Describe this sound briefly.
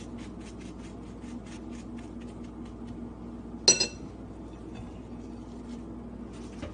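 Metal spoon spreading za'atar and olive oil over a tortilla on a plate: repeated faint scraping strokes.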